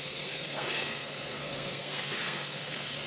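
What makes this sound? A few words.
hiss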